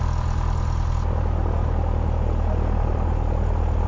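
Light single-engine airplane's piston engine and propeller running steadily, heard from inside the cockpit as a loud, even low drone.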